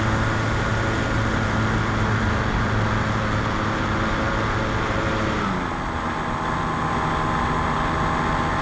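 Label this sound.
RC airplane motor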